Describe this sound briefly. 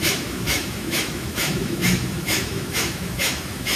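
Breath of Fire.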